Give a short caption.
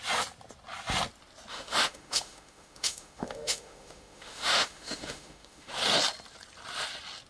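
Bundled straw broom sweeping a plastic ground sheet.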